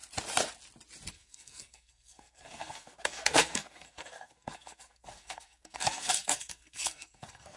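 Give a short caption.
Trading-card packaging being torn open, the cardboard blaster box and the packs' wrappers, with crinkling.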